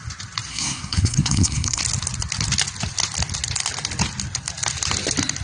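Open wood fires under large cauldrons crackling, with many irregular sharp pops and snaps over a low rumble.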